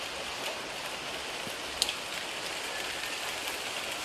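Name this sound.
rain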